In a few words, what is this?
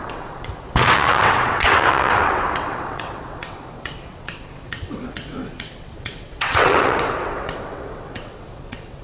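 gunshot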